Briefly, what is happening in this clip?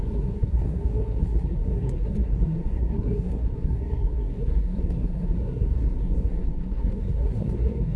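Jet airliner cabin noise while taxiing: a steady, loud low rumble from the engines and airframe, with a constant hum on top.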